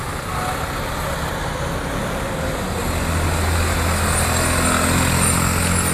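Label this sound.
UTV engine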